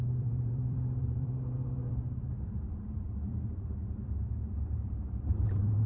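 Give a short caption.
Dodge Hellcat's supercharged 6.2-litre HEMI V8 droning inside the cabin at highway speed under acceleration.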